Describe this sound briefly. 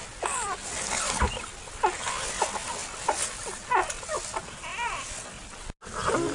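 Newborn pointer puppies whimpering and squeaking in the litter.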